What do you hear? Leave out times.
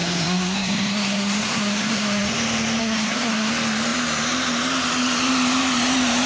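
Super stock diesel pulling truck at full throttle, dragging the sled down the track.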